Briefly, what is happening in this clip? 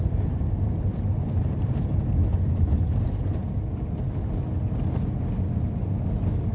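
Steady low rumble of a moving road vehicle heard from inside its cabin: engine and road noise while driving along.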